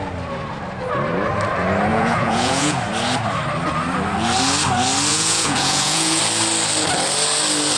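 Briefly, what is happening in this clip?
Drift car engines revving hard, the pitch climbing and falling over and over as the throttle is worked, with tyres squealing and skidding as the cars slide sideways.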